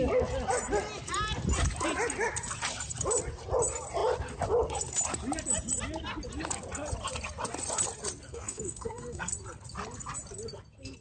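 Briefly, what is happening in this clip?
Dogs play-wrestling and vocalizing: yipping, whining and barking.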